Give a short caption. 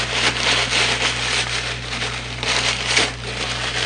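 Shop rags crumpling and rubbing as gloved hands wipe transmission fluid and grime off a transmission pan's magnet and out of the metal pan.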